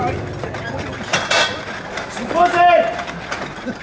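Metal frame and legs of a marquee tent clanking and scraping as the tent is lifted and moved on its poles. A short voice call comes in between two and three seconds in.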